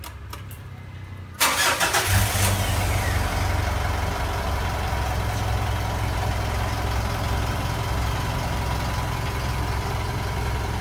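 SUV engine started about one and a half seconds in, then idling steadily: a cold start to warm the car up before driving.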